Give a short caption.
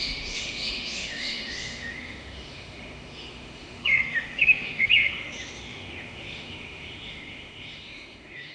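A chorus of many small birds chirping and twittering at once, with short quick notes overlapping and swelling into louder bouts several times, over a faint steady low hum.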